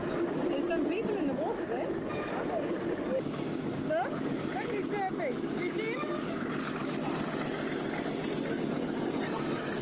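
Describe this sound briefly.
Steady rumble and rattle of a moving passenger train, heard from inside the carriage.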